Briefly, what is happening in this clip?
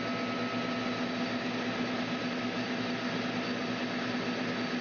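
CNC lathe running steadily, its spindle turning an aluminium rod while the tool cuts under flood coolant: an even machine hum and whine with a few fixed tones that holds without change.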